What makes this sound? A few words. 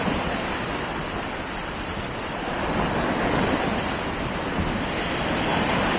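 sea waves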